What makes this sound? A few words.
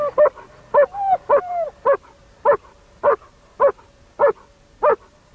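dog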